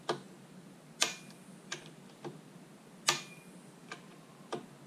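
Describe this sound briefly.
Torque screwdriver tightening scope-ring screws.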